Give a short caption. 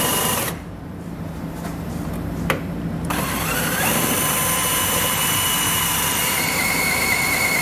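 Cordless drill boring a pilot hole through the steel truck frame.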